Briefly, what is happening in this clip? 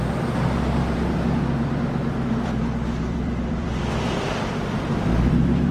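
A 1999 Ford F-150 SVT Lightning's supercharged 5.4-litre V8 is running as the truck drives slowly away.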